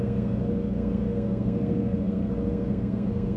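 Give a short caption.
A steady low droning hum of several held tones, unchanging throughout.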